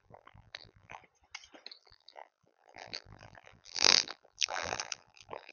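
Footsteps crunching on a dirt-and-gravel trail, with scattered small clicks and scrapes. Two loud bursts of hiss come about two-thirds of the way through.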